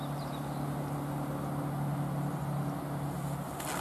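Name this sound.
engine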